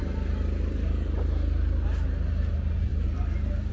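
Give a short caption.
Busy pedestrian street ambience: passers-by talking in the background over a steady low hum.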